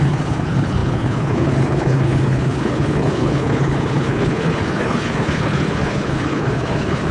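Roadside outdoor ambience: steady traffic noise with a continuous low engine hum, starting abruptly.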